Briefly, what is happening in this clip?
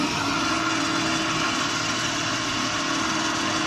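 Small electric winch on a ute's roo-carcass hoist arm running, winding in its cable to lift the hook.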